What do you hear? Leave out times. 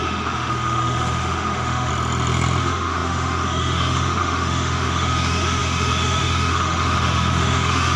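Swaraj tractor's diesel engine labouring steadily as it hauls an overloaded sugarcane trolley, a load heavy enough to lift the tractor's front wheels off the road.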